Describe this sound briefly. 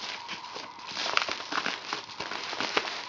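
A padded kraft bubble mailer being handled and opened by gloved hands: crinkling and crackling of the paper and bubble lining.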